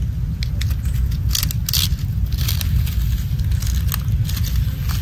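Dry leaf litter rustling and crackling, stirred by a hand and a small eastern kingsnake crawling off through it. The rustles are loudest about one and a half seconds in, over a steady low rumble.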